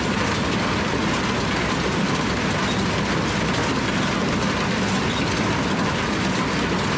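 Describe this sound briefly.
A New Idea two-row corn picker working through standing corn.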